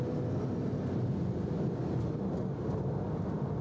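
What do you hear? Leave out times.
Porsche GT2's twin-turbo flat-six with a QuickSilver exhaust, heard from inside the cabin, accelerating hard through the gears: the engine note climbs in pitch and drops back at each shift. Under it runs a heavy rush of wind and road noise at high speed.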